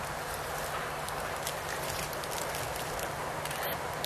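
ČSD T 435 'Hektor' diesel locomotive running at low speed as it hauls a short train toward the listener, a steady low engine hum under a wash of noise, with scattered light clicks from the wheels on the track.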